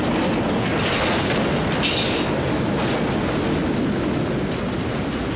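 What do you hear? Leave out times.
A loud explosion-like roar.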